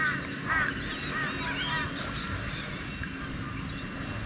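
Birds calling: a quick run of short rising-and-falling chirped notes in the first couple of seconds, then fainter scattered calls.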